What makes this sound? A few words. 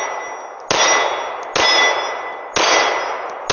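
pistol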